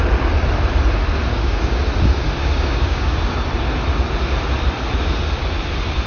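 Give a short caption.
Airbus A330-200's Rolls-Royce Trent 700 jet engines heard from a distance as a steady low rumble, slowly fading as the airliner moves away along the runway.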